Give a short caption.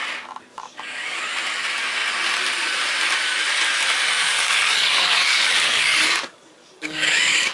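Jouef HO-scale Picasso railcar model's electric motor and gears whining and rattling as it runs on the track, the whine rising and falling with speed.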